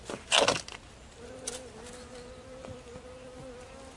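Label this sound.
bee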